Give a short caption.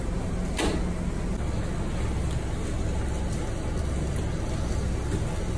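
Steady low hum of commercial kitchen equipment.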